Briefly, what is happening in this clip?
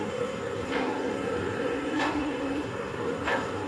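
Two-post vehicle lift raising a car: the steady hum of its electric hydraulic pump.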